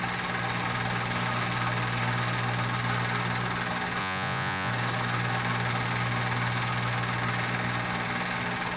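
A film projector running: a steady, unchanging mechanical hum with an even hiss over it.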